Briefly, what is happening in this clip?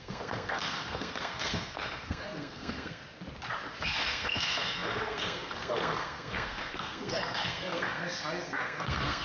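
Table-tennis balls clicking on tables and bats from the games at the surrounding tables, scattered and irregular, echoing in a sports hall. A few short high-pitched squeaks and background voices are mixed in.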